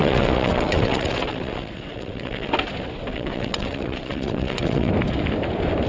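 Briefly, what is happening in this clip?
Mountain bike riding down rocky dirt singletrack: wind rushing over the bike-mounted camera's microphone, with the tyres and frame rattling over rock.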